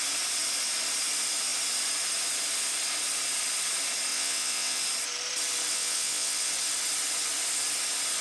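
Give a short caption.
Angle grinder in a stand running and grinding into a round steel bar pressed against the disc, cutting a flat for a form-fitting joint. It is a loud, steady hiss with a whine that sinks slightly in pitch under load.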